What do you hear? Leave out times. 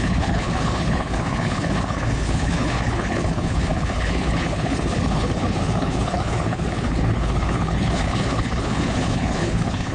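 Large military transport helicopter running on the ground with its main rotor turning, waiting to take off: a loud, steady rotor and turbine whir.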